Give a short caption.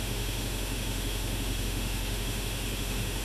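Toyota 22RE 2.4-litre four-cylinder engine, a freshly installed replacement, idling steadily while its ignition timing is set with a timing light.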